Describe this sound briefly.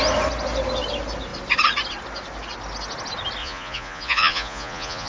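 A rooster crowing and chickens clucking in the background.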